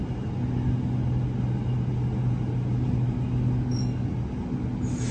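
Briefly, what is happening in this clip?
Sydney Trains double-deck electric train standing at the platform, its onboard equipment giving a steady low hum.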